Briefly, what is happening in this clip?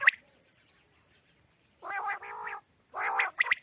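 Caged quails calling.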